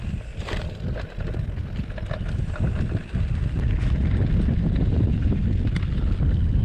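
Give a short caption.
Wind buffeting the microphone during a bicycle ride on a rough trail, with scattered clicks and rattles over the bumps.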